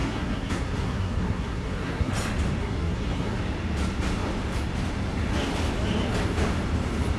Soundscapes > Urban
Train Passing by in the Train Station
Train passing by while at the platform of Padova railway station
announcement, platform, train, station, field-recording, railway, railway-station